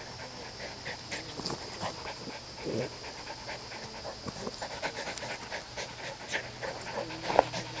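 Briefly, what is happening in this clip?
Jack Russell terriers panting hard close by, with short rustles and scuffs in dry leaves and grass.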